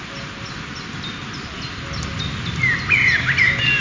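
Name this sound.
bird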